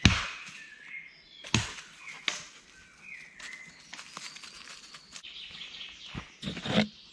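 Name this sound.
wood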